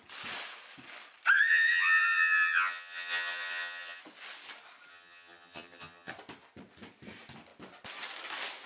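A young child's shrill scream, held for about a second and dropping at the end, about one and a half seconds in. Around it come rustling and scattered knocks, as of wrapping paper being handled and small bodies moving.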